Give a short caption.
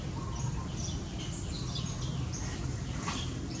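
Small birds chirping: runs of short, high, rapidly repeated chirps over a steady low hum.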